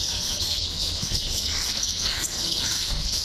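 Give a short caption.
A recording of a bird calling, played back: continuous rapid, high-pitched chirping with no pause.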